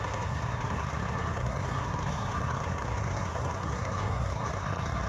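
Diesel engines of a Swaraj 744 FE and a Mahindra 265 DI tractor running steadily together while chained nose to nose, pulling against each other in a tug-of-war.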